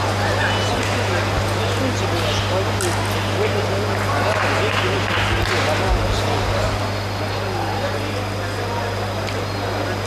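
Indistinct voices and chatter in a large, sparsely filled arena over a steady low electrical hum, with a few light knocks near the middle.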